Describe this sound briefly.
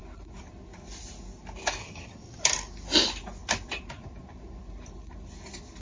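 Plastic paper cassette and sheets of photo paper for a Canon Selphy printer being handled: scattered sharp clicks and taps with soft paper rustling.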